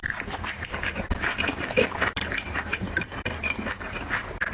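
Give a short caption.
Close-up wet chewing and lip smacking of a man eating rice and chicken curry by hand, with many short irregular mouth clicks.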